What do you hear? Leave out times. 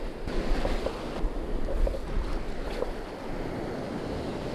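Ocean surf washing and foaming in the shallows.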